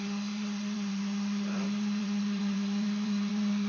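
Electric palm sander running with a steady, even hum while sanding with 200-grit paper.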